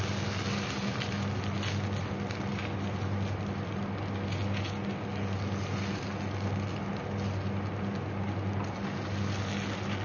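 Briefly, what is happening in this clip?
Dosa batter sizzling on a hot nonstick tawa as it is poured and spread in circles with a ladle.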